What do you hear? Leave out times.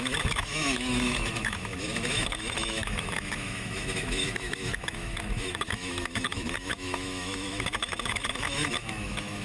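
Motocross dirt bike engine being ridden hard.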